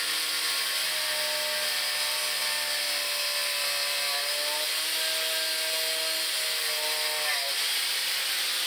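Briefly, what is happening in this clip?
Angle grinder with a thin cut-off disc cutting through a flat metal bar held in a vise: a loud, steady, high-pitched grinding hiss of the disc biting into the metal.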